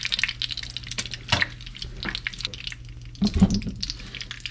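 Hot butter and vegetable oil crackling and spitting in a frying pan, with scattered sharp pops. About three and a half seconds in there is a louder burst as a piece of grouper cheek is laid into the fat.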